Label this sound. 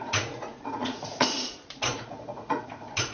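stationary engine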